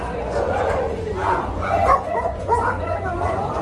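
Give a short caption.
Dogs barking in shelter kennels, with people's voices underneath.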